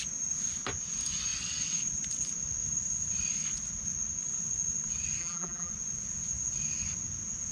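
Insects droning in riverside swamp vegetation: one steady high-pitched tone, with a shorter, lower call repeating about every second and a half. A single sharp knock about half a second in.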